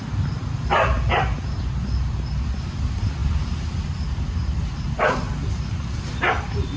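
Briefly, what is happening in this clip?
A dog barking off and on, in short single barks.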